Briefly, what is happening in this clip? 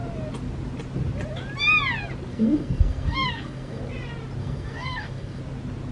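Three-day-old British Shorthair kitten mewing: about five short high-pitched cries, each rising and falling in pitch, as it is held and handled. Two brief low thuds come between the first cries.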